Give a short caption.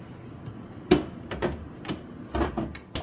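Liquid poured into a glass beaker, the pitch of the filling rising as the beaker fills, ending with a few clinks. Before it, a low steady hum with scattered clicks and knocks.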